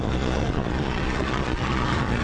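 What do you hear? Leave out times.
Onboard sound of a Sur-Ron Ultra Bee electric dirt bike ridden at pace over a dirt track: steady wind rush on the microphone with drivetrain and knobby-tyre noise and no engine note, and a few short knocks from bumps in the track.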